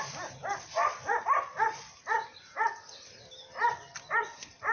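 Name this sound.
dog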